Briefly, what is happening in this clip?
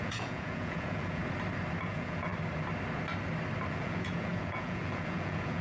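Wooden spatula scraping and knocking against a stainless steel frying pan as a stir-fry of long beans is served out onto a ceramic plate: scattered sharp clicks and taps over a steady low hum.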